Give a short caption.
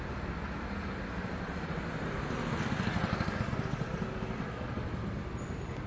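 Street traffic.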